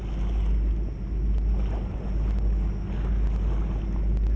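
Wind buffeting the microphone with a heavy low rumble, over the low steady drone of a passing sightseeing boat's engine.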